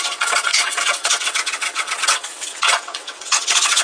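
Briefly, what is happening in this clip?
Steel plates and tools knocking and clinking as they are handled on a wooden workbench.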